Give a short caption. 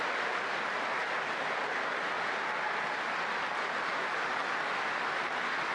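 Large audience applauding steadily and without a break: a long, sustained ovation of many people clapping.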